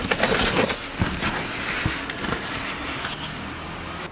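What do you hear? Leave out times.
Foam packing sheet and plastic wrapping rustling and crinkling as they are handled and pulled out of a cardboard box, with irregular crackles.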